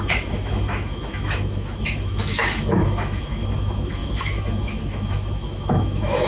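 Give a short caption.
A person eating udon noodles with chopsticks.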